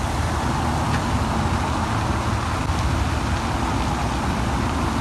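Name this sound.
fountain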